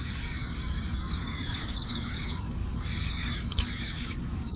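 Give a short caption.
Nestlings begging for food.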